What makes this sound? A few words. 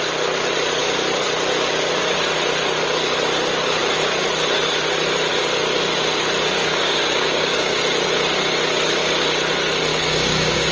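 bandsaw sawmill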